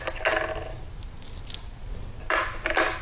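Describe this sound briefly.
Small river rocks clacking as they are set one by one into a tabletop fountain's base: a string of sharp, separate clicks, a few of them ringing briefly.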